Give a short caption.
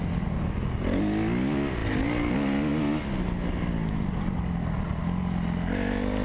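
Honda CRF250R single-cylinder four-stroke dirt bike engine under hard riding.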